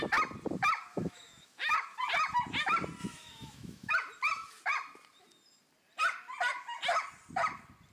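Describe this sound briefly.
A puppy yips and whines rapidly and excitedly as it greets its owner.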